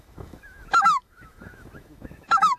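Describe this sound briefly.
Goose honking: a rapid run of about eight loud honks.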